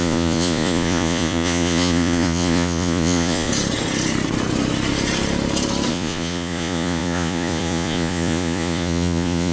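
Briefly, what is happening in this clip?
Engines of small Vaellan off-road snow vehicles running steadily while under way.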